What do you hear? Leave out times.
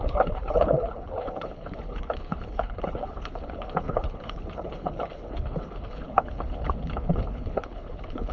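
Muffled water sound picked up by a camera in the sea: sloshing and gurgling with many small clicks and crackles over a low rumble.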